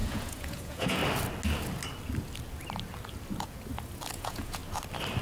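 Vervet monkey chewing grass stems close to the microphone: faint scattered crunching clicks, with a brief rustle about a second in.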